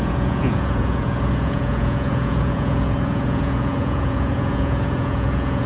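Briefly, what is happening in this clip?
Tour boat's engine running steadily under way, a low drone with a faint steady hum, mixed with wash and wind noise.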